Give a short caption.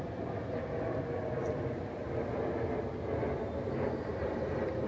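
Steady roar of a twin-engine jet airliner's engines as it passes overhead.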